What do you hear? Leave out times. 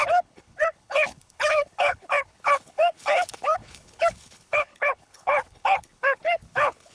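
Two young beagles baying while trailing a rabbit.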